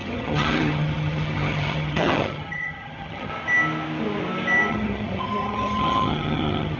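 A 150 lb sandbag thrown over the shoulder lands on the gym floor with one loud thud a little under 2 seconds in. Then a workout timer sounds three short countdown beeps a second apart and a longer final beep marking the end of the interval.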